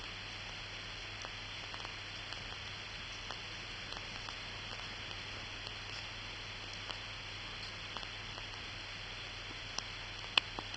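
Steady hiss of room tone with a low hum and faint scattered small ticks, and one sharper click near the end; the sound cuts off abruptly just before the end.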